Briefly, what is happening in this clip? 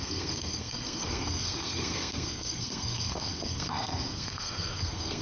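Insects chirping steadily in a high, rapidly pulsing trill, with scattered light clicks and footsteps over it.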